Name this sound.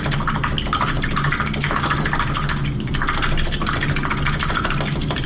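brush rinsing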